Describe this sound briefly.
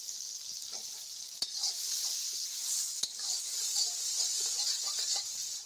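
Chopped onions, garlic and chilli powder sizzling in hot oil in a wok.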